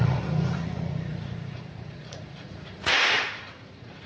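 A single sharp crack of a pecut, a long Javanese whip used in Ponorogo reog, about three seconds in, dying away within half a second.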